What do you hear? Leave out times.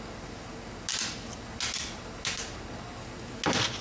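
Handling noises from a vinyl skin and an iPod Touch: scattered light clicks and crinkles.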